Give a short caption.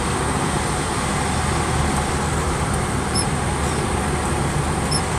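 Opel Kadett C heard from inside the cabin.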